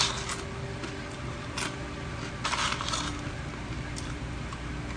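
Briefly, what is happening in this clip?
A person eating fries: chewing and mouth noises.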